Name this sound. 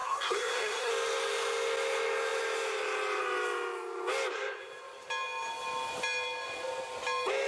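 steam locomotive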